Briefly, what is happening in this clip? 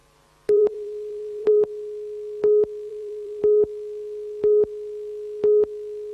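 Broadcast tape countdown leader.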